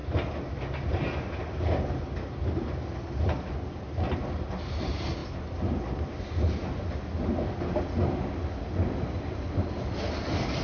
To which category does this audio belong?
Soundscapes > Urban